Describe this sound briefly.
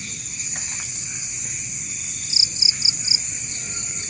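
Steady high-pitched chorus of crickets and other insects over a low, even rush.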